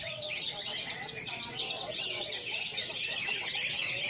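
Many caged green leafbirds (cucak hijau) singing at once. Their songs overlap into a dense, continuous chatter of quick chirps and short whistles.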